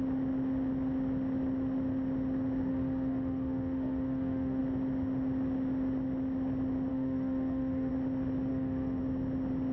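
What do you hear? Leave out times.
Model trainer airplane's motor and propeller, heard from a camera on the plane.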